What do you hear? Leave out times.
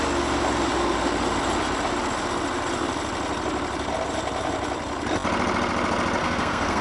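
Gasoline engine of a portable band sawmill running steadily while the band blade cuts through a post oak log.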